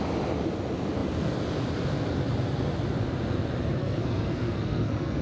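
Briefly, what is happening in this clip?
Jet airliner's engines running steadily as it taxis across the airfield, a constant low noise heard from a distance, with wind on the microphone.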